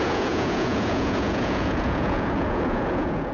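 Lockheed Martin F-35 Lightning II fighter flying past with its single turbofan engine in afterburner: a loud, steady jet roar. It swells in over the first half-second and eases off just before the end.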